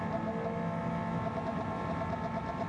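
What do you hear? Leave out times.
Car engines at a drag race, revving and accelerating with their pitch rising and falling.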